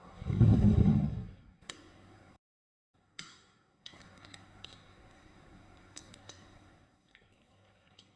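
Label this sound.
blowing breath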